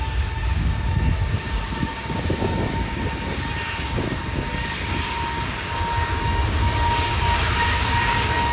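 Jet airliner's engines whining with a steady high tone, the broad roar building in the second half as the plane passes. Wind buffets the microphone with a low rumble throughout.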